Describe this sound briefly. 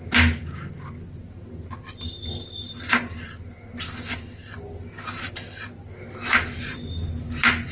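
Kitchen knife chopping peeled tomatoes on a plastic cutting board: about a dozen irregularly spaced sharp taps of the blade striking the board.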